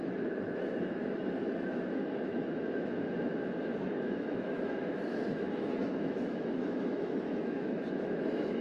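Budd R32 subway train running steadily through a tunnel, heard from inside the car: a loud, even rumble of wheels on rail with a faint steady high whine over it.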